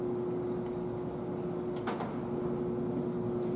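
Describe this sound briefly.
Steady shop background hum with one constant mid-pitched tone, like ventilation or machinery running.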